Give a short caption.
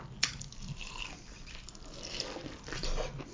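Biting and chewing corn on the cob coated in butter sauce, close to the microphone: irregular crunches and mouth sounds as kernels are bitten off the cob.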